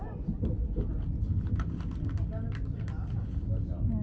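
Running noise inside a moving commuter train, a steady low rumble with scattered clicks, under brief snatches of people's voices.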